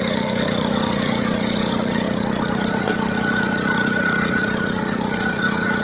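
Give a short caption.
Small engine of a riding-type four-row rice transplanter running steadily as it drives and plants through a flooded paddy, growing gradually fainter as the machine moves away.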